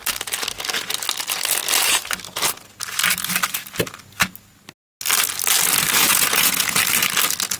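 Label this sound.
plastic packaging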